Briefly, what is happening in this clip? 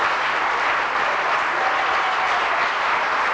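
Audience applause, many hands clapping together.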